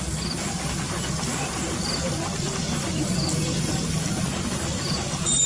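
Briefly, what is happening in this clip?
Outdoor ambience.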